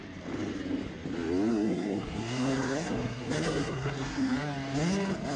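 Motocross bike's engine under racing throttle, its pitch climbing and dropping back several times as it revs up and eases off.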